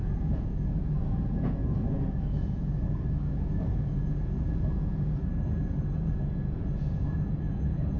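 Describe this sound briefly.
Tejas Express passenger coach rolling out of a station, heard from aboard: a steady low rumble of the wheels and running gear, with a few faint light clicks.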